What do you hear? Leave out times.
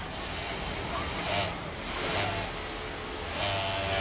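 Industrial overlock sewing machine running in repeated short surges as a sleeve seam is sewn, a whirring hum with hiss.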